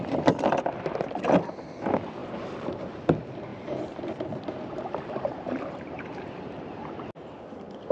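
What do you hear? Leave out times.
Irregular knocks, taps and rustling of handling fish and tackle aboard a plastic fishing kayak, over a steady outdoor haze.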